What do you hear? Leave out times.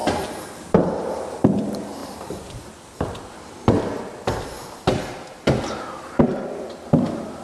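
Footsteps climbing bare, unfinished wooden stair treads.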